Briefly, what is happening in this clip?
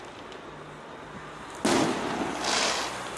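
Aerial firework shells bursting overhead.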